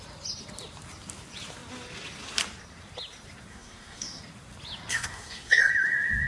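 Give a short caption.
Small birds chirping over and over.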